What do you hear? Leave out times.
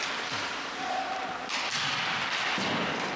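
Basketball thudding on a gym floor amid game noise.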